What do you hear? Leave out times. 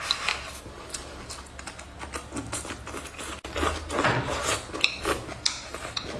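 Close-miked mukbang eating sounds: chewing of braised pig's trotter, with frequent sharp, irregular clicks of wooden chopsticks against the plate.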